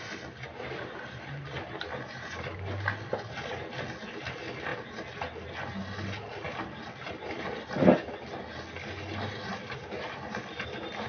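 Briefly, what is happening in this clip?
A cow being milked by hand, the milk squirting in rhythmic streams into a bucket of foaming milk.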